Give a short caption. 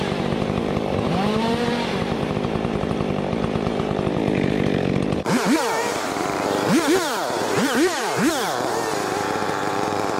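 Gas chainsaw running through vines and brush, its engine revving up and falling back over and over as it cuts.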